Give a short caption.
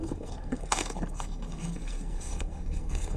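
Cardboard cigarette pack and its foil liner crinkling and rustling as they are handled, pulled and folded.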